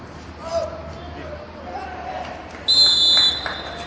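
A referee's whistle blown once, a short shrill blast about three seconds in, over faint shouting from players on the pitch.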